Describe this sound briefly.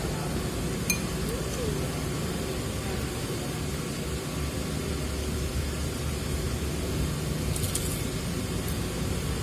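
A person eating with chopsticks, chewing quietly over a steady background rumble.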